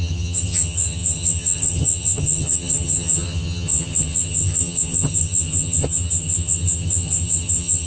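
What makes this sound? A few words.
insect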